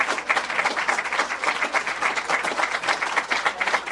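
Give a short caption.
Audience applauding.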